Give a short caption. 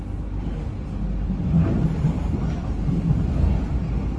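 SMRT C151B metro train running on the track, heard from inside the car: a steady low rumble with irregular clicks from the wheels over the rails.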